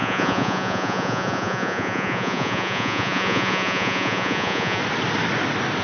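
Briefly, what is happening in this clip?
Mountain stream rushing over rocks, a steady rush of water.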